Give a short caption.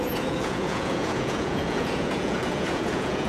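New York City subway train rolling past.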